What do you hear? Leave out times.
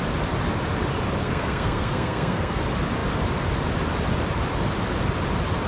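Shallow rocky stream rushing over stones, a steady, even rush of water.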